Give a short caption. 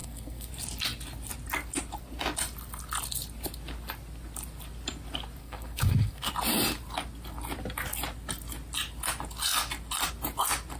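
Close-up eating of raw green vegetables.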